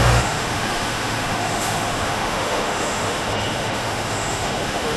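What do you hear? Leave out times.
Small hatchback's engine running as the car moves slowly.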